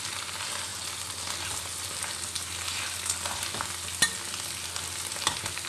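Ground meat and mushrooms sizzling steadily in hot oil in a steel wok, while a metal spatula breaks up the meat, its edge scraping and clicking against the pan. The sharpest clink comes about four seconds in.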